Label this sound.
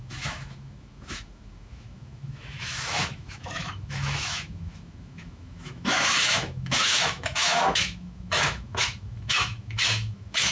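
paintbrush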